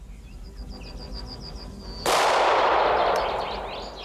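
An SM-70 automatic firing device (directional anti-personnel mine) on the East German border fence going off: one sudden loud blast about two seconds in that dies away over the next second and a half.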